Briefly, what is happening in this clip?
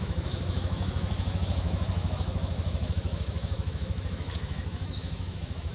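An engine running steadily with a low, evenly pulsing throb.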